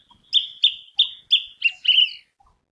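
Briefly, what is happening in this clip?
Small songbirds chirping and calling in short, high phrases with pauses between, several calls overlapping.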